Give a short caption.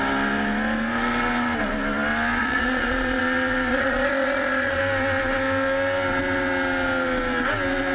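Racing sportbike engine at high revs, heard onboard at track speed. Its pitch climbs and sags through the corners.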